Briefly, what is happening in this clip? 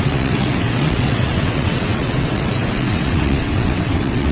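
Steady storm noise of wind and rain, with wind rumbling and buffeting on the phone's microphone.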